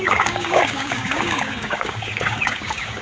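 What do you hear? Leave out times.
Hands squelching and splashing through wet pond mud while groping for fish: a run of short, irregular wet splats and sucks.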